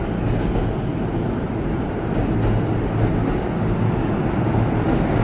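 JR East suburban electric train pulling out along the platform: a steady rumble of wheels and running gear that grows a little louder as the train gathers speed.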